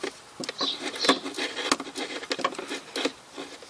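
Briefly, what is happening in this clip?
Socket ratchet snugging the alternator's mounting bolt.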